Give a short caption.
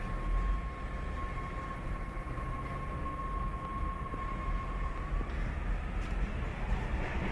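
Running noise of a train heard from inside a passenger coach: a steady rumble.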